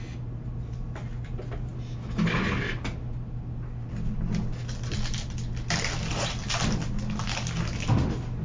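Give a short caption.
A foil trading-card pack wrapper crinkling as it is torn open and the cards are handled.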